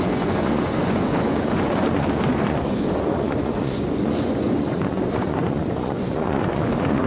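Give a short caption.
Freight train passing close by.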